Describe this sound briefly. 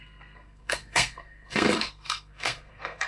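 Plastic DVD case and disc being handled: a string of sharp clicks and snaps.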